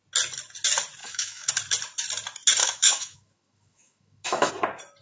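Small glass bowls clinking and knocking together: a quick run of light taps with a high ring for about three seconds, then a few more knocks near the end.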